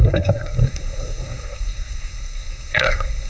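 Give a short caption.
Underwater sound picked up by an action camera held below the surface.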